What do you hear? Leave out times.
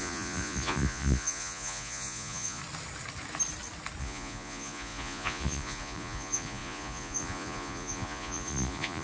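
Riding a bicycle: wind rumbling on the microphone and tyre noise on the path, with scattered small clicks and knocks from the ride.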